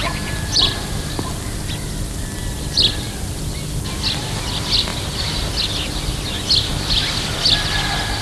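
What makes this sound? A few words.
bird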